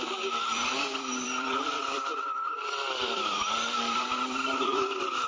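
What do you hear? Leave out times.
Triumph stunt motorcycle's engine revving up and down again and again as its rear tyre squeals and skids on tarmac while it circles tightly.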